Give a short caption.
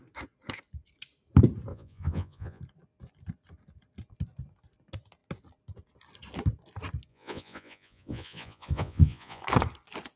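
Hands unsealing and opening a cardboard Panini One trading-card box: irregular tearing, rustling, clicks and taps on the cardboard.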